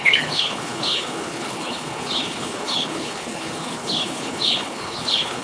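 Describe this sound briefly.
Northern mockingbird singing.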